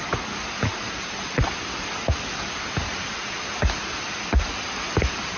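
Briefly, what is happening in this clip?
Footsteps of a person walking on a stone-and-log stepped forest trail.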